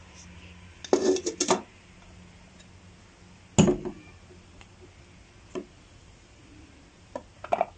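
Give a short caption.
A glass bell-jar dome and a bust being handled on a desk.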